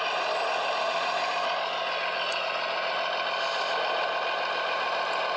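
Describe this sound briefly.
Radio-controlled Mercedes-Benz Arocs 6x6 model truck running as it hauls a loaded trailer: a steady mechanical drone with several held tones.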